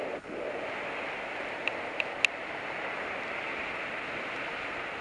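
Battery-powered motorized toy train engine running along its track: a steady whirring hum that settles in about half a second in, with a few short sharp ticks.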